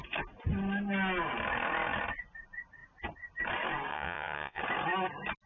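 A glass storm door being pushed open and someone stepping out through it, heard through a security camera's microphone. About half a second in there is a short creak that bends in pitch, followed by two stretches of rustling and scraping and a few sharp clicks.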